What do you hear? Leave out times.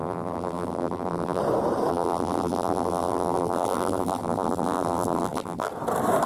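Skateboard wheels rolling over asphalt and concrete.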